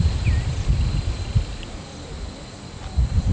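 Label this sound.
insects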